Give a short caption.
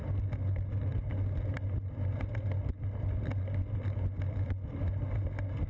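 Steady low rumble of wind buffeting and riding vibration picked up by a seat-post-mounted GoPro Hero 2 in its housing as the bicycle rolls along a concrete path.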